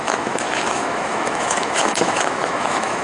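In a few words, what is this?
slime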